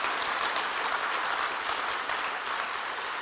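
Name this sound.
audience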